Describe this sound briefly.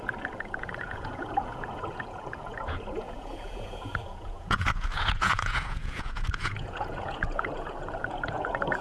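Underwater scuba breathing.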